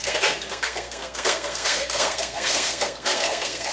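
Gift wrapping paper and tissue paper crinkling and tearing as a present is unwrapped by hand, in a continuous run of uneven rustles and crackles.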